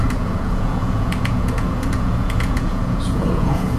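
Keys on a TV remote's small QWERTY keyboard clicking as a web address is typed, light presses in a few short runs.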